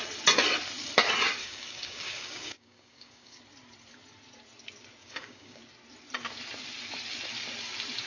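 Garlic and shallot sizzling in hot oil in a wok, stirred with a metal spoon that scrapes and knocks against the pan. The sizzle cuts off abruptly a little under three seconds in, leaving only a few faint clicks, and a steady frying hiss returns past the middle.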